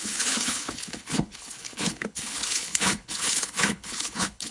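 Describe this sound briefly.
Thick, textured slime being pressed, poked and kneaded by hand, giving an irregular stream of short crackles and pops.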